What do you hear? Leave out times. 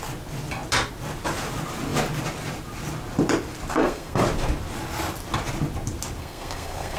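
A small cardboard box and its paper packing being handled, with quiet rustling and scraping.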